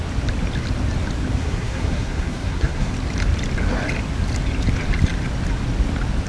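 Choppy seawater lapping and splashing against a kayak hull, over a steady low rumble.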